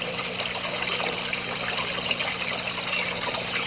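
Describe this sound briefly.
Water steadily trickling and splashing down small garden fountains, a rock waterfall fountain and a statue fountain, with a steady low hum underneath.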